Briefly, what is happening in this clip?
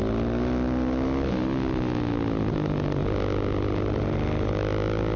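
KTM 450 SMR supermoto's single-cylinder four-stroke engine under racing load, heard from the rider's helmet. Its pitch climbs again and again as it accelerates and drops as the throttle is closed for the next corner.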